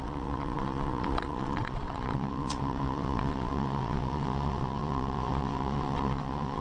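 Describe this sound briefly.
Audi S8 4.2-litre V8 (AQH engine) in an A4 B5 at full throttle from a standing start, heard from inside the cabin.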